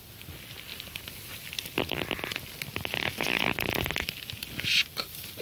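Dry leaf litter and twigs on the forest floor crackling and rustling as they are disturbed: a burst starting about one and a half seconds in and lasting about two seconds, loudest near its end, then a few faint clicks.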